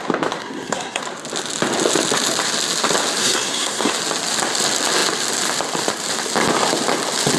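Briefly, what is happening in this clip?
Consumer fireworks going off all around.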